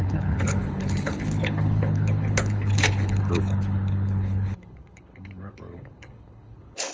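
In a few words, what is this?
drill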